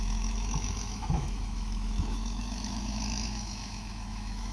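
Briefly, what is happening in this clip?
Crawler bulldozer's diesel engine running hard under load.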